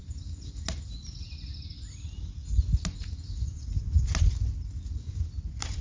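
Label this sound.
plant stem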